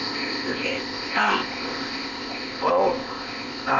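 Crickets chirping in rapid, even pulses over a steady high buzz, with a few short pitched sounds breaking in.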